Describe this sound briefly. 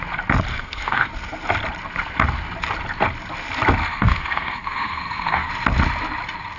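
Choppy waves slapping and splashing against the hull of a small plastic kayak, with spray hitting the bow-mounted camera.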